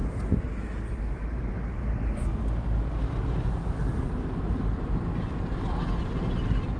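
Steady low rumble of a car's engine and tyres, heard from inside the cabin of a car moving along a highway.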